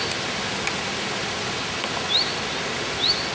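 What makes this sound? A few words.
bird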